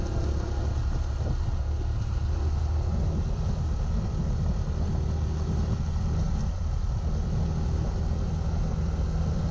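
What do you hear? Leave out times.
Motorcycle engine running steadily while riding, its pitch rising and falling slightly with the throttle.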